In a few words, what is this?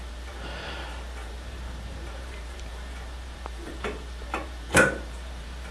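sink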